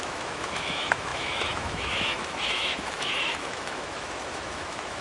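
Steady heavy rain falling, with a bird calling about six times in quick succession, the calls stopping about three and a half seconds in.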